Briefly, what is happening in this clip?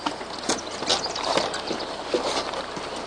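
Footsteps on the deck of a suspension footbridge.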